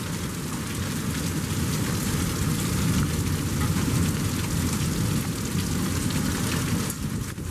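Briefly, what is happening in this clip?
Torrential thunderstorm rain pouring down and spattering on the ground and vehicles, a dense steady hiss with fine patter.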